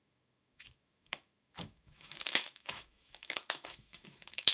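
Glossy baby-pink slime being pressed, folded and poked by hand, making irregular runs of short clicks and pops as air pockets burst.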